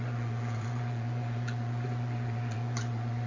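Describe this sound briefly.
A loud, steady low hum with a fainter, higher steady tone over it, unchanging throughout.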